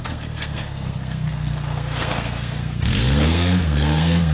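Suzuki Vitara 4x4's engine running under load off-road, with a few knocks in the first second; about three seconds in it is revved hard, its pitch rising and wavering up and down.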